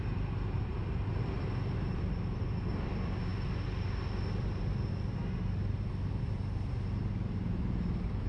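Steady drone of a motorbike engine with road and wind noise while riding at an even speed.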